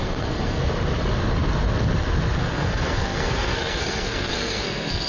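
Steady low rumble of a moving vehicle's engine and road noise, with a few faint high chirps near the end.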